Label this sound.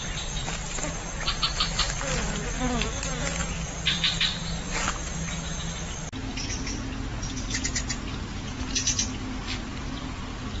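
insects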